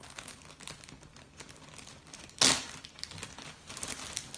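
A clear plastic zip-top bag crinkling as it is handled and its zipper is worked, with one louder rustle about two and a half seconds in.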